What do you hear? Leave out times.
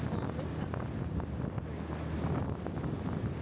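Strong wind buffeting the microphone, a loud, steady rumble.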